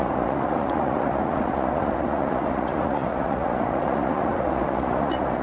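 Steady rushing cabin noise inside a Boeing 777 airliner in flight. A couple of faint light clicks come about three and a half and five seconds in.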